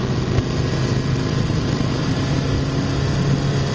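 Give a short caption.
Motorcycle engine running under way, with wind rushing over the microphone; the engine note rises and falls with the throttle through the bends.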